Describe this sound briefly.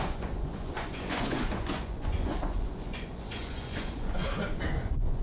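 Handling noise at a car trailer's rear: a canvas tarpaulin rustling as it is pulled up, with scattered knocks and clunks on the trailer's metal body.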